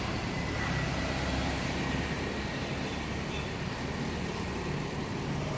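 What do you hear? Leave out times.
Street traffic: the steady hum of idling tour-bus engines.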